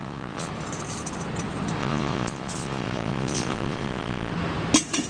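Enamelled steel lid of a small charcoal kettle grill being handled and set on the bowl, with a couple of sharp metallic clanks about five seconds in, over a steady background noise.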